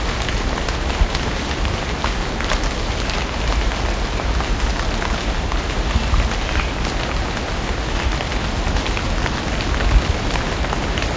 A light rain falls in a tropical forest of Reunion Island (near St Rose), with many sounds of drops hitting leaves, trunks, etc.
Recorded with : Zoom H1 stereo mic (1st gen)